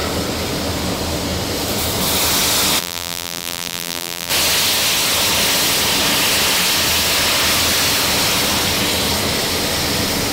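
Large cast kettle of sugarcane juice at a hard boil over its fire, nearly cooked down to syrup: a steady rushing hiss that grows louder about two seconds in.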